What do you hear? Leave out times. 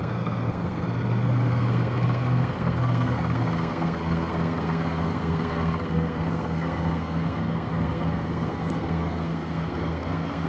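Helicopter flying over.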